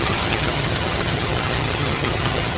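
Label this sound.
rain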